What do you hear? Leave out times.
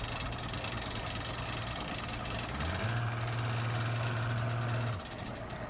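Mercury Pro XS outboard motor running slowly.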